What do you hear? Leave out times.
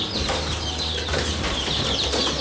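Day-old Black Australorp chicks peeping nonstop inside their cardboard shipping box: many high, falling cheeps overlapping at once. The box rustles and knocks as it is handled and opened.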